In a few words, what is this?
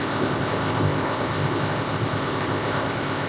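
lathe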